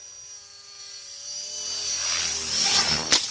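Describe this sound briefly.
Electric Esky Belt CP V2 RC helicopter whining faintly high overhead.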